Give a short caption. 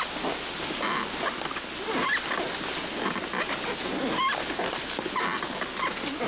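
Tall grass and brush rustling and crackling as a riding elephant pushes through it, with many small snaps and swishes.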